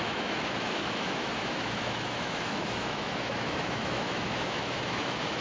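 Waves washing onto a shallow sandy beach, a steady surf noise that swells a little near the end.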